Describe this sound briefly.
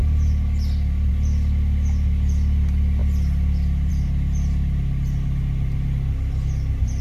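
Chevrolet Cobalt SS engine idling, heard from inside the cabin as a steady low hum.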